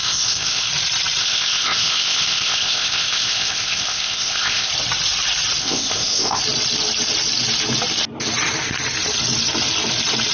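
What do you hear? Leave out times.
Pan of egg Maggi noodles boiling hard on a gas stove: a steady bubbling, sizzling hiss with scattered small pops.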